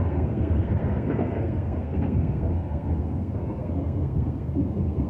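Freight train in a rail yard: a steady low rumble of wagons and diesel locomotive, easing slightly near the end.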